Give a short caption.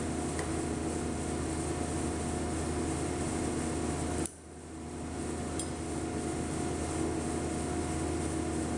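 Steady electrical machine hum of shop equipment, with fixed tones over a low drone.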